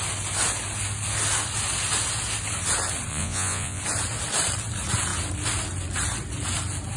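Dry fallen leaves crunching and rustling underfoot as a person and a small dog walk through them, about two steps a second.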